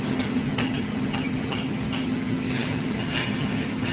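A steel ladle knocks sharply against a wok about six times, spread unevenly through the moment. Underneath runs the constant steady hum of a commercial wok range and its exhaust hood.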